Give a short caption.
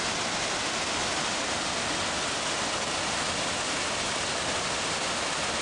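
Steady, unbroken rush of Nishi-Shiiya Falls, an 86 m waterfall, pouring into its plunge pool and throwing up spray.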